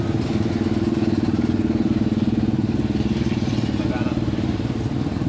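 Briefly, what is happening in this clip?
An engine running steadily, with light clicks from pliers and wires being handled.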